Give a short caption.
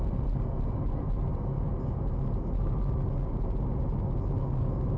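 Steady low rumble of engine and tyre noise inside a car's cabin while driving along a road.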